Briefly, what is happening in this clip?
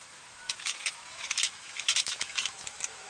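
Stainless steel dog bowls and copper pipe and fittings being handled on a workbench: many short, scattered metallic clinks and knocks, some with a faint ring.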